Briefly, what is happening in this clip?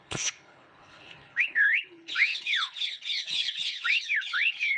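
Indian ringneck parakeet screeching in repeated harsh bouts.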